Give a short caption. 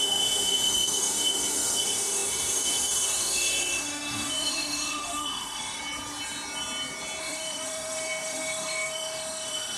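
LulzBot TAZ 3D printers running a print: stepper motors whine in several steady tones that shift as the print head and bed move, over the whir of cooling fans.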